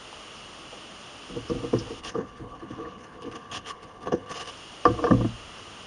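Small knocks and clicks of a bottle of leather oil dye being handled on a workbench, its cap unscrewed and set down; the loudest rattle of knocks comes a little after four and a half seconds in.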